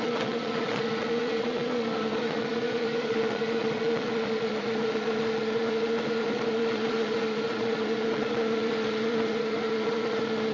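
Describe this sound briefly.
Auto-rickshaw engine running at a steady, high, unchanging pitch as the rickshaw cruises at speed, heard from inside the open cab along with wind and road rush.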